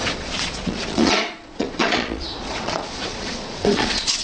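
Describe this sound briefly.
Hand ratchet and socket clicking in runs as bolts are worked loose, with scattered metal knocks and scrapes on the steel parts.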